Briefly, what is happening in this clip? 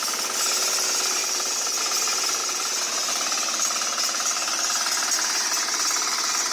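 Walk-behind hand tractor's small engine running steadily under load, its cage wheel churning through soil and cut brush. It is loud and even, with no change in speed.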